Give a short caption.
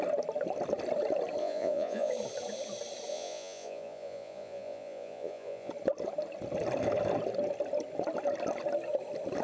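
Scuba diver breathing through a regulator underwater.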